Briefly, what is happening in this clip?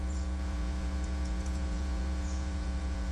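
Steady electrical mains hum with a ladder of harmonics, faint and unchanging, with a few faint scattered high ticks.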